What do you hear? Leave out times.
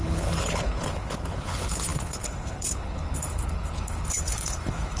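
Keys jangling and clinking in irregular spurts as they are handled.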